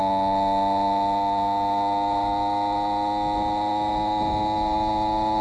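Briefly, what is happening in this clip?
Two-stroke motorized-bicycle kit engine running under steady throttle while riding, its pitch drifting slightly up and down as the revs change. The engine is running with a doubled base gasket, which the owner says cost it power.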